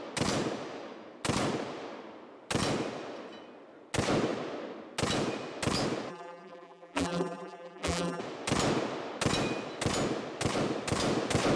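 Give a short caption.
AR-15 carbine with a 14.7-inch pinned-and-welded barrel firing semi-automatically.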